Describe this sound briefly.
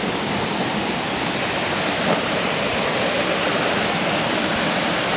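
Small waterfall splashing steadily into a rock-lined pool.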